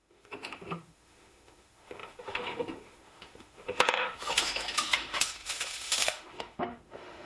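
Lengths of aluminum square tubing being handled and slid along a miter saw's fence: irregular metallic clinks, clatter and scraping, busiest and loudest from about three and a half seconds in until just past six.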